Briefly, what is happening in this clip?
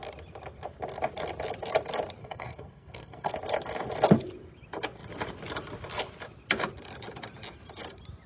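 Hand ratchet wrench with a 12 mm socket clicking in quick runs of back-and-forth strokes with short pauses between, loosening the nuts on a Nissan Sentra's upper strut mount.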